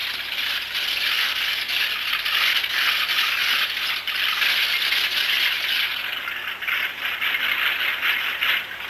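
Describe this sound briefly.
Continuous dense rattling, like shakers, running throughout.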